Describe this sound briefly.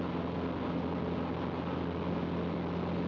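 Engine and propeller of a light single-engine airplane droning steadily in flight, heard from inside the cockpit through a camera resting on the instrument panel.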